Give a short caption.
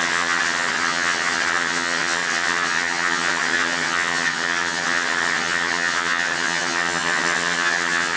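Heavy hail falling steadily: a dense patter of hailstones striking the ground and patio surfaces with no let-up.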